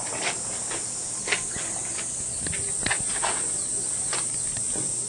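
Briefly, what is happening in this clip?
A chorus of insects in the trees, a steady high-pitched drone, with scattered light clicks and taps over it.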